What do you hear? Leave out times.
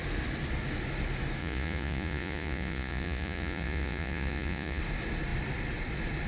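Car driving on a snow-covered road, heard from inside the cabin: steady engine and road noise with a low hum.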